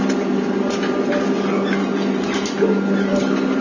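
Light metallic clinks and knocks as sheet-steel printer stand parts are handled and fitted by hand, over a steady machine hum.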